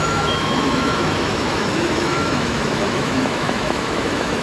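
Steady rushing ambience of a station platform, with a few faint high tones in the first second or so.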